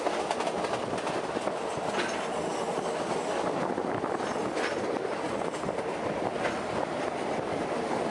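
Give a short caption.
Sleeper-train carriage running at speed, heard through an open window: a steady rumble and rush of wheels on rail and passing air.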